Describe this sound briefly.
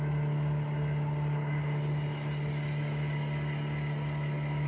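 Engine of a canopied tourist boat running steadily under way.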